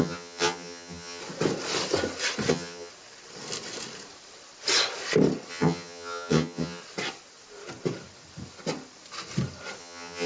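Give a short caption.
Irregular wooden knocks, thumps and scrapes as a peeled log is pushed by hand along the top of a log wall and a person clambers against the logs.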